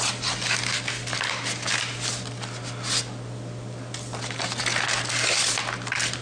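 Paper and cardboard packaging being handled and rustled: irregular crinkling and crackling as the contents are taken out of a cardboard mailer, easing off for a moment about halfway.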